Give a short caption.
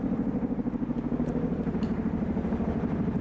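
A steady low engine drone, its pitch drifting slowly up and down.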